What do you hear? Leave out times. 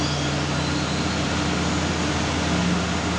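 Heavy CNC machine for steel bars running, a steady mechanical hum and whir of its motors and drives.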